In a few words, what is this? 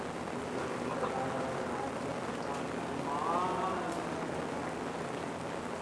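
noise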